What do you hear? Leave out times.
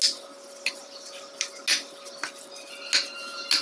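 Metal spoon clinking against a glass bowl while mixing mashed potato: about a dozen sharp, irregular clinks over a faint steady hum.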